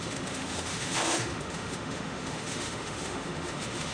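A plastic mailing bag being ripped open: one short tearing rasp about a second in, over a faint steady background hum.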